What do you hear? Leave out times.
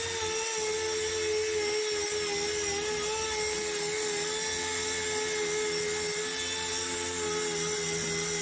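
Air-powered random-orbital sander running with a steady high whine while sanding hard, paint-soaked wooden truck-bed boards.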